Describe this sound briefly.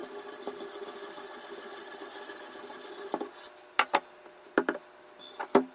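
Sharpening stone on a toohr #2 guided-rod knife sharpener scraping back and forth along a clamped steel kitchen knife edge in a steady run of strokes.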